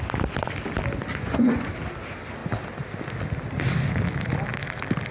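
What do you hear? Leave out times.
Steady rain falling.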